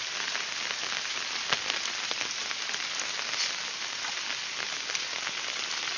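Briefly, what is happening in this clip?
Steady rain falling on wet ground and a waterlogged road, an even hiss with a few sharp ticks of drops now and then.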